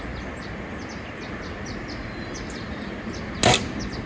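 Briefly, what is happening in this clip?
A bow being shot.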